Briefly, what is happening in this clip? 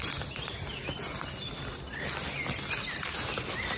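Irregular footsteps and rustling through undergrowth on a steep, rough mountain path.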